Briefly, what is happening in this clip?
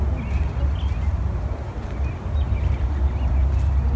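Outdoor field ambience: a steady low wind rumble on the phone microphone, with faint, scattered bird chirps.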